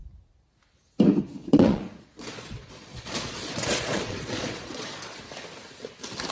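Two sharp knocks about half a second in, like hard objects set down on a table, then packing paper rustling and crinkling as a wrapped china piece is pulled from a box and unwrapped.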